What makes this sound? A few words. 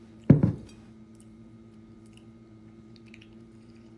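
drinking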